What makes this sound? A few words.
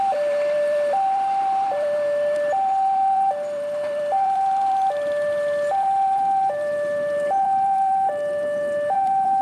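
crossing alarm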